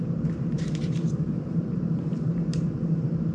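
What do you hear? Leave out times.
Steady hum of a desk fan running, with scattered small clicks and taps of plastic drone ducts and frame parts being handled.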